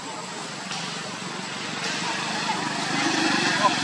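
A baby macaque's faint, wavering cries over the low running of a passing vehicle, which grows louder in the second half.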